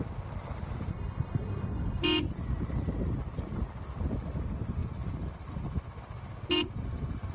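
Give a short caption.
Motorcycle riding along at a steady pace, with its engine and heavy wind rumble on the microphone.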